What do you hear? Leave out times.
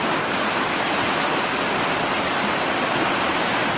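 Muddy floodwater rushing in a steady, full torrent.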